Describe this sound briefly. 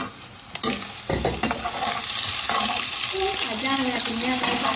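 Scrambled egg frying in a non-stick pan with no cooking oil, sizzling while a metal slotted spatula scrapes and taps against the pan as the egg is stirred.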